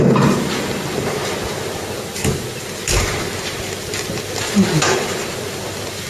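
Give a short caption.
Pots and dishes clattering as they are handled.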